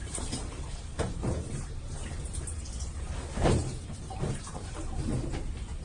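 Denim jeans being pushed and dropped into the tub of a Daewoo top-loading washing machine: rustling cloth and several soft knocks against the tub, the loudest about halfway through, over a steady low hum.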